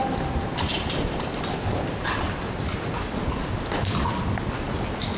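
Hoofbeats of a ridden horse walking on the soft dirt footing of an indoor arena: an irregular clip-clop of short, muted clicks.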